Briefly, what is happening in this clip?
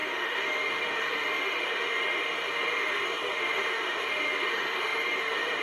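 A 286 PC running idle: steady fan hiss with a faint, even, high whine.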